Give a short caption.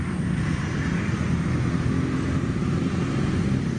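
Wind buffeting the camera's microphone: a loud, rough, low rumble that flickers unevenly and never lets up.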